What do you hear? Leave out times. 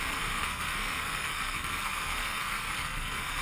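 KTM 530 EXC's single-cylinder four-stroke engine running steadily at cruising speed, heard under a loud, even rush of wind and road noise on the helmet-mounted camera.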